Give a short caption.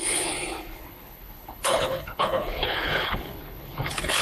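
Hot lard sizzling in a mild steel skillet as chicken nuggets are put in, coming in several hissing bursts.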